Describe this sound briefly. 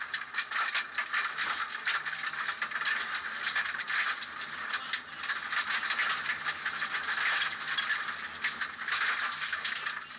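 In-car sound of a Suzuki Swift 1600 N2 rally car at speed: its 1.6-litre four-cylinder engine running hard under load, with loud, constant rattling and clattering from the stripped cabin.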